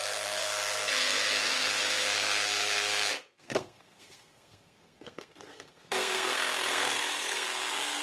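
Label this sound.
drill press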